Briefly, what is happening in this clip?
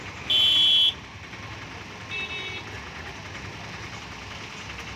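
Steady hum of held-up road traffic with engines idling.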